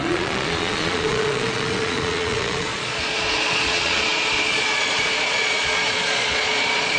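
Kärcher wet/dry shop vacuum switched on, its motor spinning up with a quick rising whine and then running steadily. A second, higher whine joins about two and a half seconds in as the DeWalt sliding miter saw, its dust port hosed to the vacuum, is run for a cut.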